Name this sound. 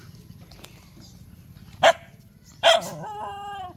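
dog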